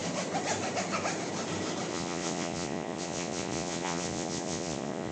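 Knife peeling a mango: a run of quick, short scraping strokes as the blade slices through the skin, stopping shortly before the end. A steady machine hum runs underneath.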